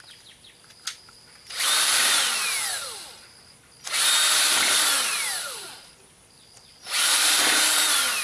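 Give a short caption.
Cordless drill driving screws through a stainless steel hinge into a plywood board.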